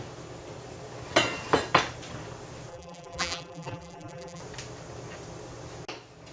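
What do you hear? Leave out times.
Kitchen knife knocking against a wooden cutting board as a cantaloupe is cut: sparse sharp taps, about a dozen.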